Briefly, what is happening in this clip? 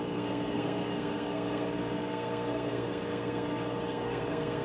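Surface grinder running with flood coolant: a steady hum of several tones from the wheel spindle and coolant pump over the hiss and splash of coolant sprayed from a multi-stream nozzle, as the wheel grinds a hardened tool-steel cam follower.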